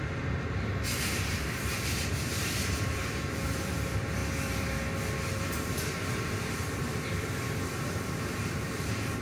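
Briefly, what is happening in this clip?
Automatic car-wash tunnel machinery running: a steady low rumble with a faint machine hum, heard from inside a car's cabin.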